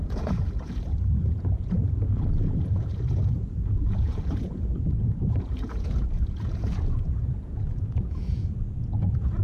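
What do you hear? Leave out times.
Wind buffeting the microphone over choppy open sea: a heavy, steady low rumble.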